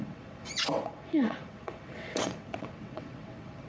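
Slime squelching as a squishy stress ball filled with slime is squeezed and the goo is pushed out of it: two short, sharp squelches about a second and a half apart.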